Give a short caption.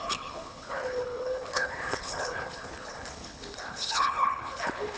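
Porcelaine hounds and a beagle baying on wild boar, several voices overlapping in long, drawn-out cries throughout.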